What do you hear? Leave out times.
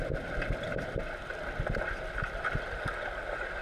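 Underwater hockey play heard underwater from a camera on the pool floor: a steady underwater hum with scattered sharp clicks and knocks, a few louder than the rest, typical of sticks and the puck striking each other and the pool bottom.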